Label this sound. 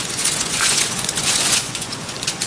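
capacitor foil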